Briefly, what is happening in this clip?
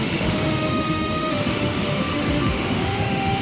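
Steady rushing roar of a waterfall pouring over rocks into a pool.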